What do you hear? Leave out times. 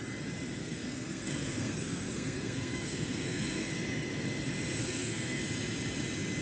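Small turbine helicopter idling on its pad with the rotor turning.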